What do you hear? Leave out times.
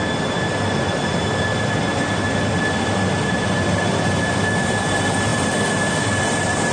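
E3 series Shinkansen train pulling out and accelerating over steady running noise.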